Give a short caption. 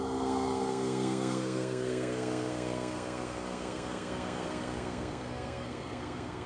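Heavy diesel trucks running up a steep grade with other road traffic going past.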